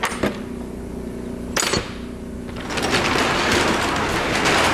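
The metal latch on the box truck's rear cargo door clicks and clacks open, with one sharp knock about two seconds in. About a second later the door slides open with a long, loud, noisy rush. The truck's Cummins Onan generator hums steadily underneath.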